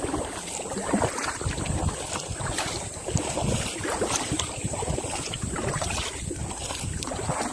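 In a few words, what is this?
kayak paddle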